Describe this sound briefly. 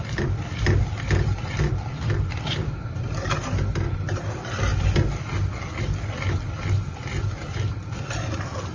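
Metal ladle stirring and scraping semolina roasting in ghee in a metal kadhai: a steady run of rasping strokes, with a few louder knocks of the ladle against the pan. The semolina is being roasted in ghee until it browns and smells fragrant.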